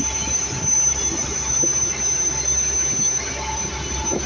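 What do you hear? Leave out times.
Mechanised fishing boat's machinery giving a steady high-pitched whine over a low hum.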